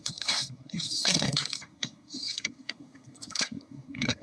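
Irregular clicks, taps and short scratchy rustles, a few a second, over a faint steady hum: handling noise near the microphone.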